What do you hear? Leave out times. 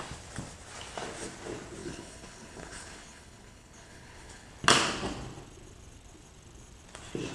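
Nylon shell fabric of a down quilt rustling and shifting as it is handled, with small scattered clicks.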